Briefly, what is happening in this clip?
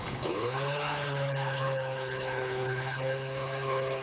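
Ghost-train scare effect.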